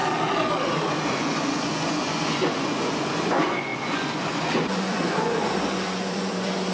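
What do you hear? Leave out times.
A 5-axis CNC router's spindle running while its bit mills a white foam block: a dense hiss of cutting over steady motor tones, some rising and falling in pitch.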